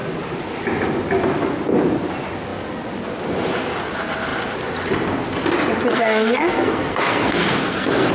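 A few light knocks and clatters as small plastic and glass containers are handled on a table, the clearest about one and a half seconds in, over the steady background murmur of a large hall.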